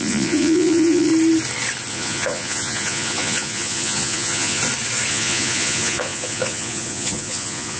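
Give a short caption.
Chicken pieces sizzling steadily as they fry in oil in a pot, with a wooden spatula scraping and knocking against the pan now and then as they are stirred.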